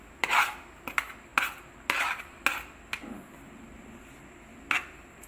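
A utensil scraping and tapping chopped white onion out of a plastic container into a bowl: about seven short scrapes and clicks, a few longer scrapes among sharper taps, the last one near the end.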